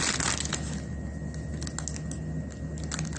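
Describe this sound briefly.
Clear plastic packaging crinkling and rustling as it is handled.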